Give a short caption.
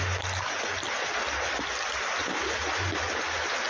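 Close-miked eating sounds.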